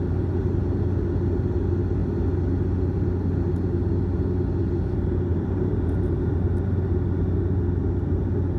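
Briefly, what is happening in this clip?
Cabin noise of a Bombardier Q400 turboprop in flight: the steady, loud drone of its propellers and engines, with a strong low hum.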